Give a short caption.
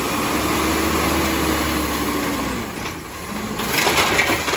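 Peterbilt automated side-loader garbage truck with a natural-gas engine, revving up and down again and again with a rising and falling whine as the hydraulic arm grabs, lifts and dumps the carts. Short clanks and air-brake hisses are mixed in.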